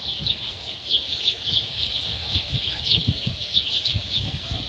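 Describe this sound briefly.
Many small birds chirping continuously, a dense overlapping chatter of short high chirps, with a low rumble coming and going underneath.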